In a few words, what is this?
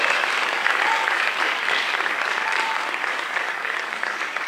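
applause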